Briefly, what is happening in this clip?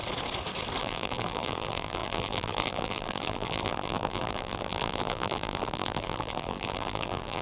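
Titus FTM full-suspension mountain bike riding fast over a dirt and grass forest track, heard through a camera mounted on the bike: a steady rumble of tyres on the ground with constant fine rattling and clicking from the bike.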